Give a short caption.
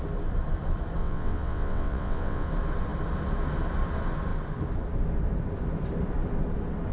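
Steady rumble and rush of a passenger train running along the track, heard from inside an Amtrak Viewliner II sleeping car.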